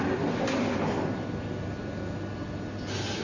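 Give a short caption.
Fast-food restaurant counter ambience.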